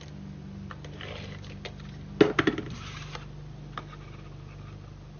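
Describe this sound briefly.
Tape runner rolled across cardstock in a couple of short scratchy strokes.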